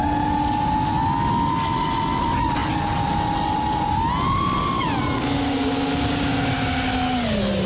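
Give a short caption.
FPV quadcopter's brushless motors whining, the pitch sliding up and down with the throttle, over wind rush.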